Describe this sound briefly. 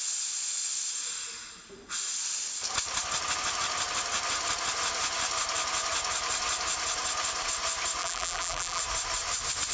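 Homemade steam engine of a steam motorcycle.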